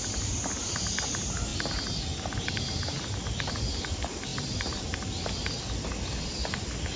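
Footsteps of a person walking on pavement, about two steps a second. Behind them is a steady high insect buzz that swells in slow, even pulses.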